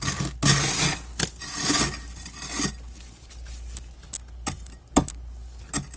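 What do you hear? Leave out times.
Thick freezer frost being scraped and crunched loose with a metal tool, in irregular bursts of scratchy strokes with short pauses between them. A low steady hum runs underneath.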